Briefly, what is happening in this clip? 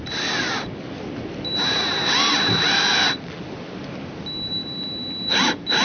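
Power drill driving screws into pre-drilled holes, run in about five short bursts with pauses between, the motor's whine dipping and rising in pitch within each burst.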